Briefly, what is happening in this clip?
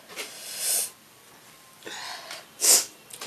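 A woman's breathy puffs and exhales through pursed lips, with mouth sounds, coming in several short bursts.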